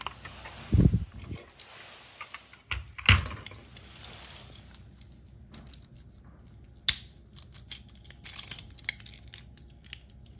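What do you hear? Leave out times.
Small irregular clicks and taps of plastic and die-cast toy vehicles being handled: doors and hatches opened and snapped shut, and parts of a transforming toy clicked into place.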